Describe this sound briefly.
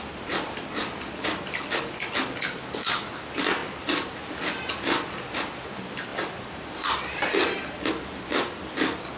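Close-miked eating.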